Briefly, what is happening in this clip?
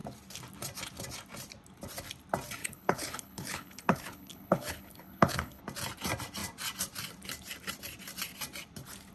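Wooden spatula scraping and tapping against a dark frying pan while stir-frying spaghetti.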